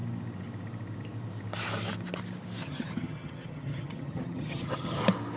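Cardboard presentation folder handled and turned in the hands, its card rubbing and rustling twice, with a small click near the end, over a steady low hum.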